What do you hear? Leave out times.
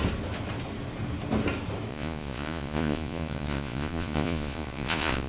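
Running noise inside a 183 series electric multiple unit motor car (MoHa 182-22) at speed: a steady low rumble.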